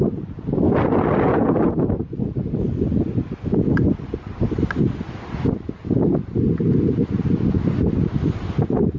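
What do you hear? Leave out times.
Wind buffeting the camera's microphone in uneven gusts, a low rumble that surges and drops throughout.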